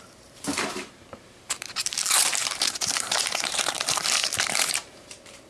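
Packaging crinkling and rustling as it is handled and pulled open, starting about two seconds in and stopping sharply about three seconds later.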